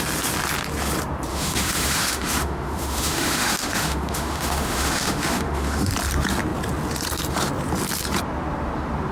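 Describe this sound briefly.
Foam-bead slime (floam) pressed and kneaded by hand, giving dense, irregular crackling and crunchy popping.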